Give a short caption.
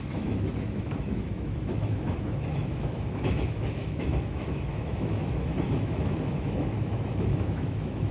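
Interior running noise of a JR 415-series electric multiple unit at speed: a steady rumble of wheels on rail, with scattered clicks from rail joints.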